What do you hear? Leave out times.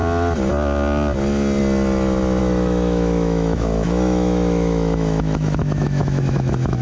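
2016 Yamaha R1M's inline-four motorcycle engine heard close at the exhaust.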